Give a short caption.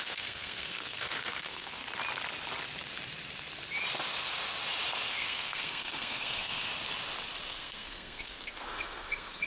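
Meat sizzling on a hot charcoal grill grate.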